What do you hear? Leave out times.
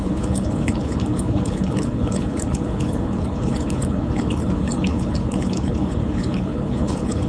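A cat licking and lapping a treat from a raised ceramic bowl: a run of faint, small wet licking ticks over a steady low room hum.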